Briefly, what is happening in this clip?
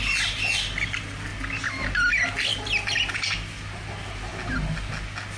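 Several budgerigars chirping and warbling in quick runs of short rising and falling calls.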